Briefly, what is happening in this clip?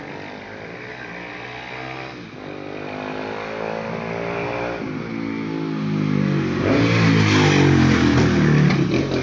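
A motor vehicle passing close by.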